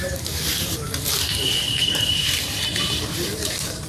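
Goats tearing and chewing jackfruit leaves: scattered light crackles and rustles of leaves, with a faint steady high tone for about a second and a half in the middle.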